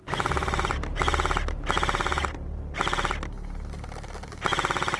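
Airsoft rifle firing five short full-auto bursts of rapid mechanical clicking, close by.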